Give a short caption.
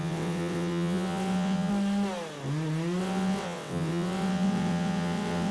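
Kioritz Echo two-stroke chainsaw idling.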